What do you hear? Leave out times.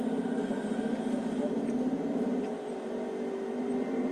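Steady hum of a car heard from inside its cabin.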